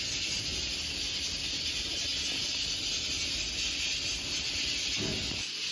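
Rice cooker venting steam with a steady hiss while it cooks.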